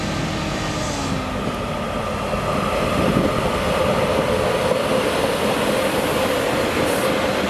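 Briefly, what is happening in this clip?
Class 144 Pacer diesel multiple unit approaching and passing.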